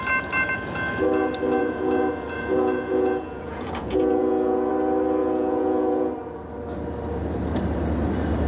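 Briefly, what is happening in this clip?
Norfolk Southern diesel locomotive sounding its horn for a grade crossing in the long, long, short, long pattern as it approaches, its engine rumble growing louder between the blasts.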